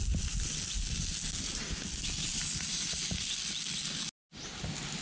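A wood fire under a spit-roasting chicken hisses and crackles, with a few sharp clicks. After a cut, a bee buzzes at the flowers with a steady hum from about four and a half seconds in.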